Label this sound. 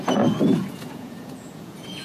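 dog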